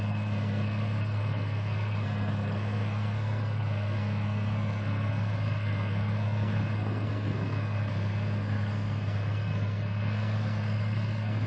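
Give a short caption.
John Deere 8800i self-propelled forage harvester working under load, chopping grass and blowing it through its spout into a trailer driven alongside: a loud steady deep drone with faint steady high whines over it.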